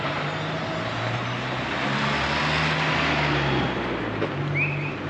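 A car driving past on the street: engine hum and tyre noise swell to a peak about three seconds in, then fade.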